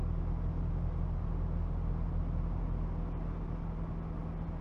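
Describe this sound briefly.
2014 Ford Mustang GT's 5.0-litre V8 running steadily at low speed, a low, even engine note with light road noise.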